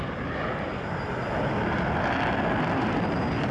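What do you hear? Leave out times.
Jet noise of a Mitsubishi F-2 fighter's single F110 turbofan during a tight, high-g display turn, loud throughout.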